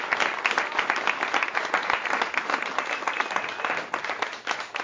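Audience applauding, many people clapping at once, the clapping thinning out near the end.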